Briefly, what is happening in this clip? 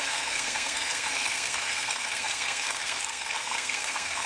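Breaded chicken deep-frying in a pan of hot oil.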